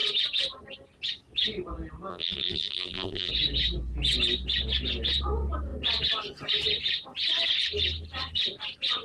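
Small birds chirping in quick, dense runs of short high chirps, broken by brief pauses.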